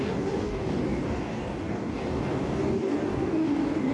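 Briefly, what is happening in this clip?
Freight train of enclosed autorack cars rolling past close by: a steady rumble and clatter of steel wheels on the rails.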